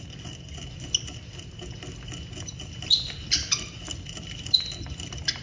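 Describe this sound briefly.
Small creaking squeaks and scattered clicks over a steady low hum.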